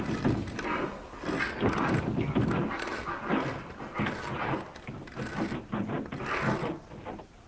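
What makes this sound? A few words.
keyboard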